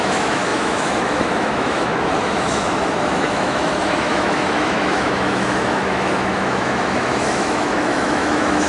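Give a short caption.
Heavy workshop machinery running, with a large lathe turning a rusty steel cylinder: a steady, noisy drone with a low hum that swells and fades several times.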